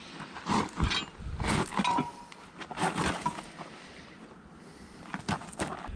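Steel tire iron clanking and scraping against the steel rim of a loader wheel while prying at the tire bead, in four or five rough bouts with a brief metallic ring.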